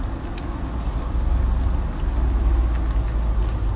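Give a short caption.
A stray cat chewing wet canned cat food from a foil tray close by, over a steady low rumble.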